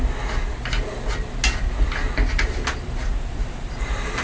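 A handful of light, irregular clicks and taps of a camera's quick-release plate being seated and clamped into a tripod ball head.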